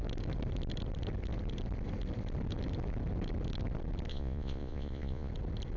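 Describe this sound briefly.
Kite buggy moving over beach sand, its run dominated by a loud, steady wind roar on the microphone, with frequent small clicks and rattles from the buggy.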